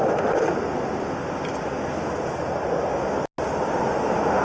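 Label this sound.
sewer camera cable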